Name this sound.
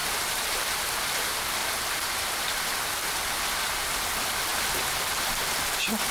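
rain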